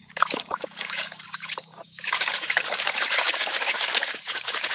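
A hand splashing and swishing plastic toy vehicles in a tub of muddy water to wash them. First a few separate splashes, then about three and a half seconds of continuous churning splashing that stops just before the end.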